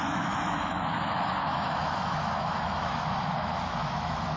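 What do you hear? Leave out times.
The twin turboprop engines of a PZL M-28 Skytruck running at high power as it moves along the runway.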